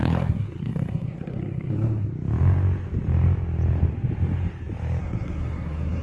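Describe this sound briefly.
Quad bike (ATV) engine running and revving as it drifts through snow, its pitch rising and falling.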